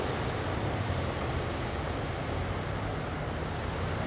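Steady outdoor rumble and hiss of distant road traffic, with no single event standing out.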